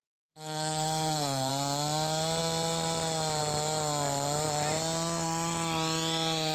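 Two-stroke chainsaw running at high revs as it cuts into a tree trunk, steady, with the pitch sagging a little about a second in as the chain bites. A brief dropout at the very start.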